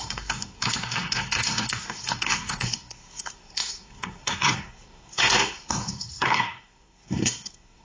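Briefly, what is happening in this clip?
Gloved hands handling a hook-and-loop sanding disc: irregular clicks, rustles and ripping sounds.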